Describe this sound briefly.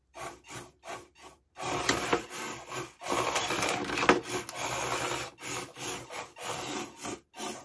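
Antweight combat robots driving and fighting on a wooden arena floor: small drive motors whirring in stop-start spurts, with wheels and plastic bodies scraping and knocking on the board.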